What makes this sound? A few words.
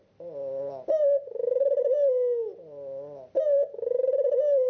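dove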